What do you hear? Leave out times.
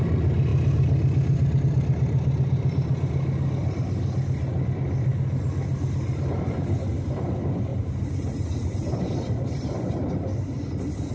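A CC 206 diesel-electric locomotive passes close by with its engine running.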